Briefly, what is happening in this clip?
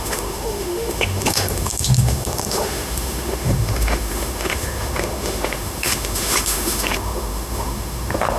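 Close-miked mouth sounds of eating a boiled khinkali dumpling: soft bites, wet chewing and lip smacks in scattered, irregular clicks.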